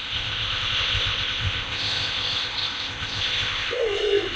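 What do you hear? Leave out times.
Wind rushing over a GoPro's microphone during a parachute descent: a steady noise with a low rumble that swells and eases in several gusts.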